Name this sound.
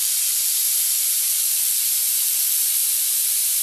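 air flow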